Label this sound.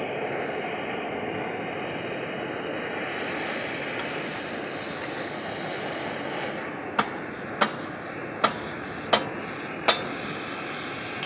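gas torch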